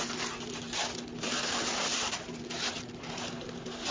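Tissue paper crinkling and rustling as a hand moves it about inside a handbag, in several bursts over the first couple of seconds, then quieter.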